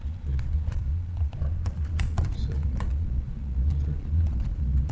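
Computer keyboard typing: irregular keystroke clicks at a brisk, uneven pace, over a steady low hum.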